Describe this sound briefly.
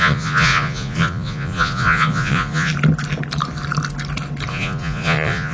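Boston terrier lapping water from a bowl: a steady, rapid run of wet tongue laps and slurps with no break.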